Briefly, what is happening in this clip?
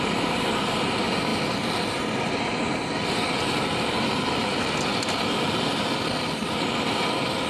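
A steady machine drone, like an engine running, goes on throughout.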